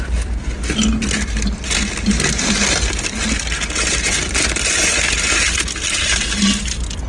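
Fizzy orange soda being sucked through a straw from a glass bottle: a long hissing slurp full of small clicks that stops about six and a half seconds in.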